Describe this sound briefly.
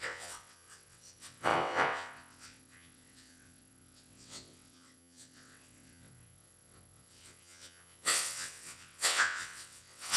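Slime being squeezed and stretched by hand, including a lump of yellow fluffy slime: sticky crackling, popping and squishing in several bursts with quiet pauses between them.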